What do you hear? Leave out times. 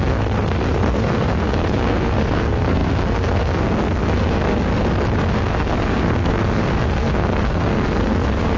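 Zenith CH701 light aircraft's engine and propeller running steadily in flight, heard from inside the cockpit with rushing wind noise. The drone holds an even level with no change in pitch.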